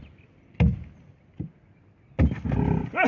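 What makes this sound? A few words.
axe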